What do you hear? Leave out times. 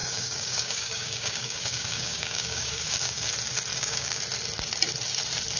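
Paniyaram batter sizzling steadily in the oiled cups of a paniyaram pan over a gas flame, as the balls fry after being turned.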